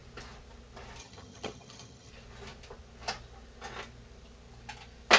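Can opener working on a tuna can: a run of irregular sharp clicks and ticks, with one louder clack near the end.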